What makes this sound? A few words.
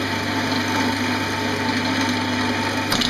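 wood lathe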